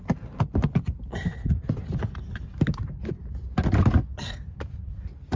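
Rummaging among food and cooking supplies: an irregular run of clicks, knocks and rustles as items and packaging are handled and set down.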